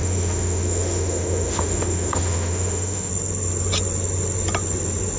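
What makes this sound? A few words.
insects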